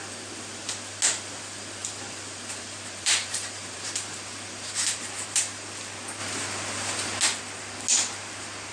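Open fire in the grate of a cast-iron kitchen range, crackling with sharp, irregular pops, about six in all, the loudest near the end. A faint low hum runs underneath.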